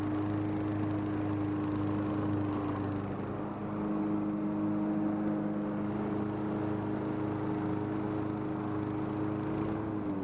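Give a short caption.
Small gasoline push-mower engines running.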